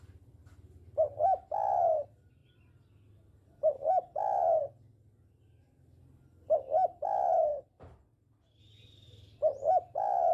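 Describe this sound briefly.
Spotted dove (derkuku) cooing.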